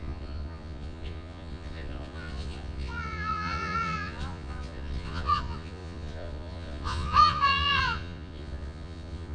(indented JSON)
{
  "title": "臺灣大學, Da'an District, Taipei City - The university campus at night",
  "date": "2015-07-25 18:58:00",
  "description": "The university campus at night",
  "latitude": "25.02",
  "longitude": "121.54",
  "altitude": "11",
  "timezone": "Asia/Taipei"
}